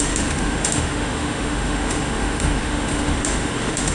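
Scattered clicks of a computer keyboard and mouse, about ten in all, over a faint steady hum.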